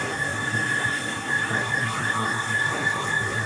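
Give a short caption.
Flow 2 curved stairlift's drive running steadily as the carriage climbs its rail, an even high whine over a low hum.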